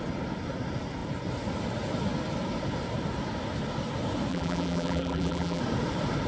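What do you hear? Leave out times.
Sea surf breaking over offshore rocks.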